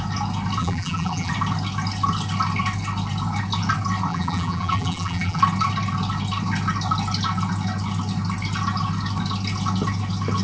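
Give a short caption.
Aquarium filter running: a steady low hum with water trickling and dripping.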